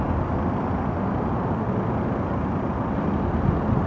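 Steady low rumble of outdoor traffic ambience across a car park, with no single distinct event standing out.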